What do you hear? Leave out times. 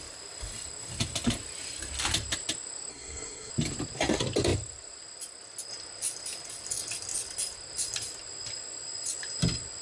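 Close-up handling sounds at a wooden table: a wet wipe rubbing over the tabletop, with scattered taps and a few knocks.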